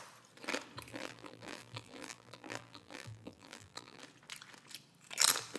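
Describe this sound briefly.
Tortilla chips dipped in cup noodles being bitten and chewed close to the microphone.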